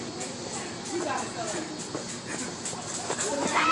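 Distant voices of a group of kids and adults talking and shouting, faint and mixed together, getting louder near the end.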